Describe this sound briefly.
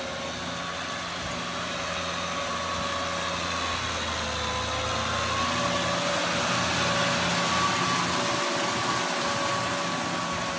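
Kubota M6040SU tractor's four-cylinder diesel engine running under load as the tractor drives a rear rotary tiller through a flooded rice paddy on steel cage wheels.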